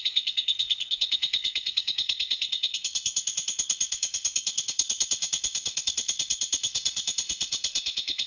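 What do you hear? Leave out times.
Fischer's lovebird giving a long, unbroken 'ngekek'.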